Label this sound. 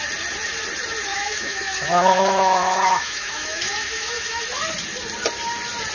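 water tap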